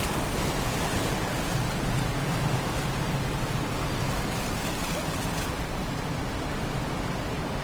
East Lighthouse, Battery Parade, Whitby, UK - east pier ... outgoing tide ...
east pier ... outgoing tide ... lavalier mics clipped to T bar on fishing landing net pole ...